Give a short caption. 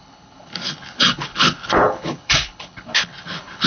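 Kitchen knife slicing a peeled lotus root into thin rounds on a cutting board: crisp cutting strokes, each ending in a tap of the blade on the board, in short runs of a few strokes with brief pauses between.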